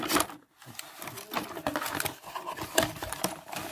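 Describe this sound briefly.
A cardboard box being handled and opened, with small metal motorcycle parts clicking and rattling against each other and the box as they are lifted out. The knocks come irregularly.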